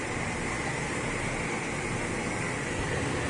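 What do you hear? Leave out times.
Heavy rain pouring down in a thunderstorm, a steady rushing noise.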